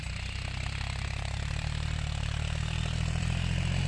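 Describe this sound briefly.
John Deere 5055E tractor's three-cylinder diesel engine running steadily under load as it pulls a tine cultivator through dry soil. The sound breaks off briefly several times, with slight changes in engine tone between stretches.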